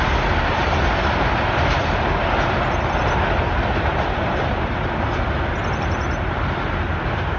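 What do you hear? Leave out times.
Passenger train rolling away along the track, its rumble slowly fading as it recedes.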